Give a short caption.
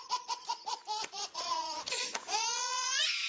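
A baby laughing hard in long, rapid runs of high-pitched belly laughs, catching her breath between the runs.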